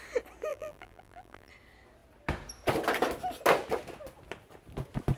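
Loud rushing and rubbing with sharp knocks and low thumps from a handheld phone being carried on the run, starting about two and a half seconds in. A few short distant voice sounds come before it, about half a second in.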